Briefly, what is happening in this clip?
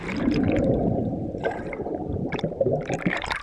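Swimming pool water splashing and gurgling as a swimmer ducks under, heard with the camera at the waterline. A sharp splash opens.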